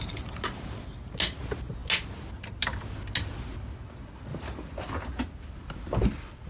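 Light jingling, then about five separate sharp clicks of small hard objects, and a softer knock near the end.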